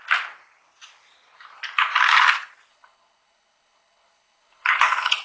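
Plastic keyboard case handled by gloved hands: rubbing with light clicks and knocks in three short bursts, a brief one near the start, a longer one about two seconds in, and another near the end.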